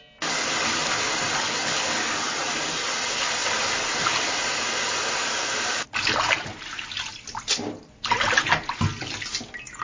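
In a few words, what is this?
kitchen sounds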